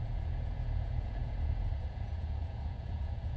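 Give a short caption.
Steady low rumble of idling engines, with no distinct events.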